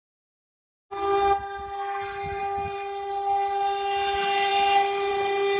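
An Indian Railways electric locomotive sounding one long, steady horn blast that starts suddenly about a second in, over the rumble of the approaching train, which slowly grows louder.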